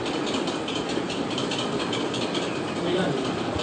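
Babble of several men's voices talking over one another, none of them clear, over a steady noisy background.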